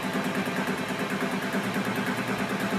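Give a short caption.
Metal lathe running with a carbide turning tool cutting a steel bar in the chuck.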